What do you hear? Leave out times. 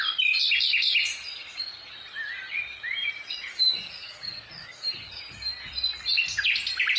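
Songbirds chirping and singing, many short calls overlapping.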